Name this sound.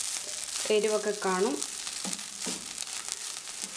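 frying food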